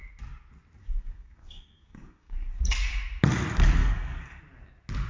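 Volleyball being struck and bouncing on a hard gym floor: a series of sharp slaps and thuds that echo in a large sports hall, loudest between about two and a half and three and a half seconds in.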